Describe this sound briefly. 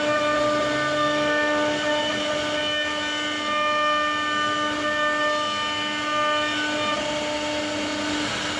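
CNC router spindle whining at a steady pitch while its carving bit cuts a relief pattern into a wooden panel, with a hiss of wood being milled. The upper tones of the whine shift now and then as the cut changes.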